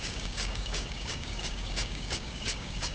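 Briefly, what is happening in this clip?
Spinning reel cranked steadily on the retrieve.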